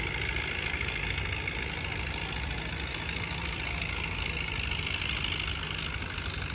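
A modern John Deere tractor's diesel engine running steadily as it drives down a dirt pulling track, a continuous low drone under a steady hiss.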